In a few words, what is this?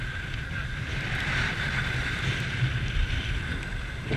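skiing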